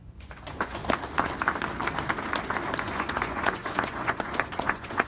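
Audience applauding: many hands clapping, beginning about half a second in and keeping up steadily, easing a little near the end.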